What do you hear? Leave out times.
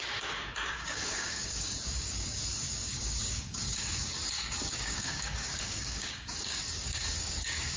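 Aerosol spray-paint can hissing in long steady bursts broken by short pauses, laying on a first coat of paint.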